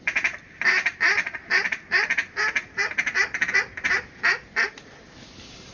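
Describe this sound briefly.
Ducks quacking in long, fast runs of evenly repeated quacks, three runs with short pauses between them.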